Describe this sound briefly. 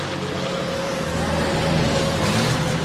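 Turbodiesel racing trucks running hard past the trackside.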